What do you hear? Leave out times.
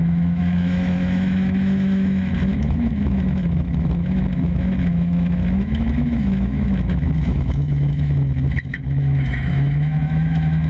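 Volvo folk race car's engine heard from inside the stripped cockpit, running hard and loud, its pitch holding steady.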